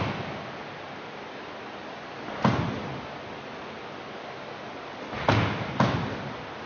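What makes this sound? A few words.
ball impact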